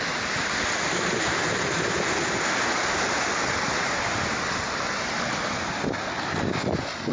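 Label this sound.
ocean waves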